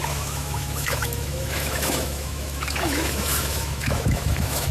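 Pond water sloshing and trickling as a drag net is hauled through it, over a low steady rumble, with a dull low thump about four seconds in.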